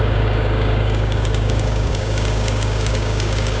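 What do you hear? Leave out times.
Electric arc welding on a steel I-beam.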